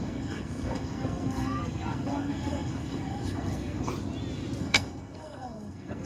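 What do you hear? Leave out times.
Spectators chattering in the background.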